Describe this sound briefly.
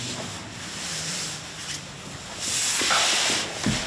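A hand rubbing and scratching through a cat's fur close to the microphone, a soft scratchy rubbing.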